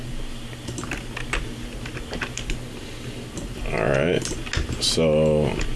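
Computer keyboard keys and mouse buttons clicking irregularly, a few scattered taps at a time. In the last two seconds a person's voice comes in over the clicks, without clear words.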